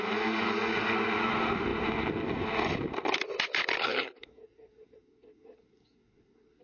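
A tricopter's electric motors and propellers whining steadily in low flight. About two and a half seconds in come rapid clattering knocks as it hits the ground and tips over, then the motors cut off suddenly, leaving only faint background.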